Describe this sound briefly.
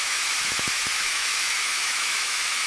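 Waterfall cascading down a narrow rock gorge, heard close up as a steady hiss of falling water.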